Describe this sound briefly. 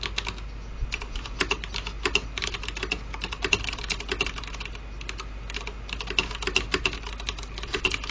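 Touch-typing at about 65 words a minute on a Leopold FC750R tenkeyless mechanical keyboard with Cherry MX Brown tactile switches and PBT doubleshot keycaps.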